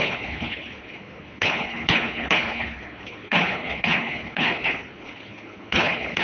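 A folded, fried lachha paratha being beaten with sharp, irregular blows against a hard surface to crush it into flaky shreds. There are about ten knocks, often two or three in quick succession, each with a short ringing tail.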